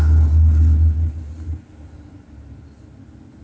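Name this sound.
motor vehicle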